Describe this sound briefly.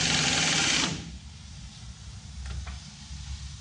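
Pneumatic impact wrench hammering on the rear wheel's hub bolts to loosen them, in two bursts.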